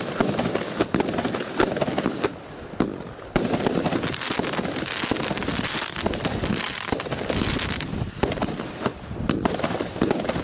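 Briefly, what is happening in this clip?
Absolute Fireworks 'Twister' firework cake firing shot after shot: a rapid, near-continuous string of launches and bursts with no real pause.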